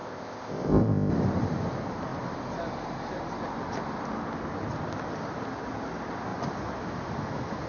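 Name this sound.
thunder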